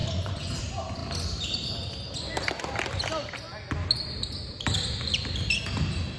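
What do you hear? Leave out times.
Basketball game on a hardwood court: a ball being dribbled and bounced, sneakers squeaking, and players and spectators calling out, echoing in a large gym.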